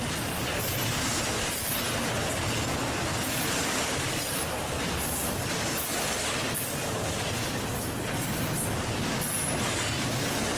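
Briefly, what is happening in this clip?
Double-stack intermodal freight train rolling past close by: a loud, steady rumble and rattle of steel wheels on rail, with a few short dips in the noise.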